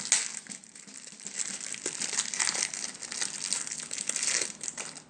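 Thin plastic wrapper crinkling as a small toy is unwrapped by hand, in irregular bursts with one sharp crackle about a third of a second in, quieter near the end.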